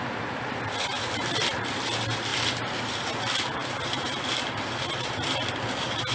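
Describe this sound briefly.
A bundle of dry coconut leaf ribs and cord rustling and scraping as the cord is pulled tight and wound around the head of a handmade broom. It comes as a run of short, irregular rubs and crackles.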